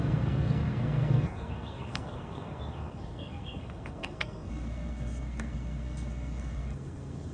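Outdoor garden ambience with a low hum and a few faint small-bird chirps and clicks. A steady high thin tone holds for about two seconds past the middle.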